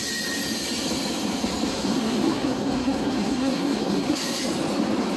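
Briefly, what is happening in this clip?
Freight cars of the CSX M403 manifest train (covered hoppers, tank cars, flatcars) passing close by: a steady rumble and rattle of steel wheels on rail.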